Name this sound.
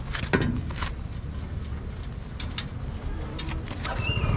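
vehicle engine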